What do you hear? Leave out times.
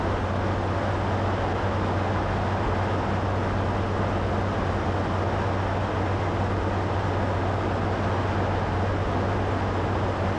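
Caterpillar motor grader's diesel engine running at a steady speed, a constant low drone with no change in pitch or load.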